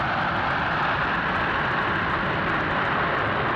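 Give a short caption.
Jet airliner landing on a wet runway.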